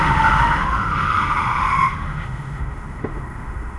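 Car tyres squealing in a hard skid during a near-collision, a wavering high squeal that stops about two seconds in. Under it runs a steady low road rumble.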